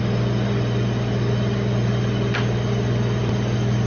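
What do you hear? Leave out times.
Steady hum of a rolled-ice-cream machine's refrigerated cold plate running.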